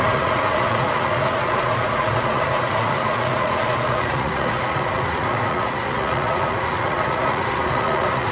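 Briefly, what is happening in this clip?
Hydraulic press running under load as it forms a steel tractor rear wheel rim: a loud, steady hum with higher whining tones, starting abruptly as the control lever is pulled.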